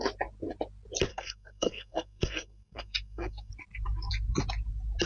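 Close-miked eating of fried flat rice noodles: wet mouth smacks and sharp clicks of chewing, repeated irregularly, with a low rumble for about a second and a half near the end.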